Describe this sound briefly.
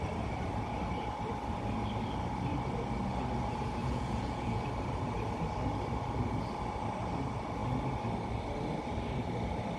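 SuperVia Série 500 electric multiple unit standing at a platform with its onboard equipment running: a steady low hum with a constant high whine.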